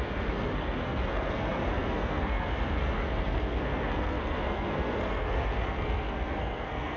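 Thunderbird 2's vertical lift jets firing as it hovers down to land: a loud, steady rushing jet noise with a heavy low rumble, easing a little near the end.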